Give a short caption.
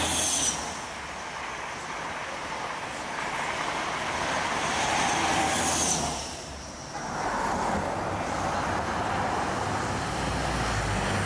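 Diesel trains passing on a main line in a run of short shots. First comes the rumble of passenger trains.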